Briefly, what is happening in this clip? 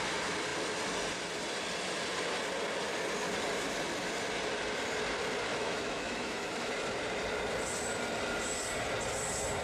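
A locomotive-hauled passenger train passing close by: a loud, steady noise of coach wheels running on the rails.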